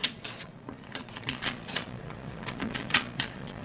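Zen Magnets neodymium spheres clicking in a quick, irregular series as a card is wedged between their rows, splitting a flattened sheet of magnets into straight strips.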